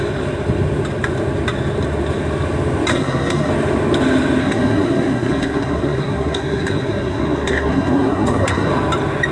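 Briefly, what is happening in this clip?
Badminton hall ambience: a steady murmur of crowd and voices, broken by scattered sharp hits and short squeaks of the kind made by shuttle strikes and court shoes.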